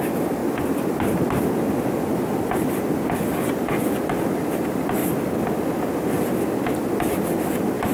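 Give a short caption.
Chalk writing on a chalkboard: faint, irregular taps and short scratches as the chalk strikes and drags across the board.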